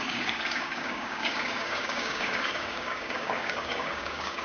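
Cooled wort running from a siphon hose into a plastic fermenting bucket: a steady pour of liquid into liquid.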